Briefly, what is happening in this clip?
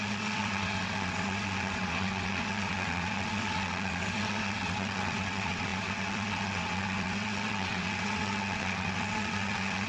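Countertop blender motor running at speed, blending a thick juice of carrot, banana and milk.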